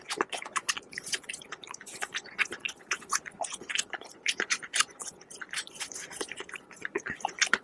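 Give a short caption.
A person biting and chewing crispy Popeyes fried chicken close to the microphone: a dense, irregular run of crackling crunches and chewing clicks.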